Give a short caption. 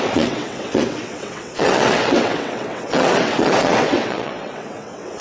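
Standard Fireworks 'Overload' multi-shot firework cake firing a long, irregular run of shots into the sky.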